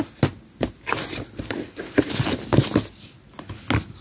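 Plastic DVD cases being handled and shuffled: a string of irregular clicks and knocks with short rustles between them.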